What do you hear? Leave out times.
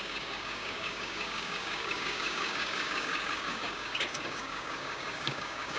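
Short metallic knocks and clicks of towing gear being handled.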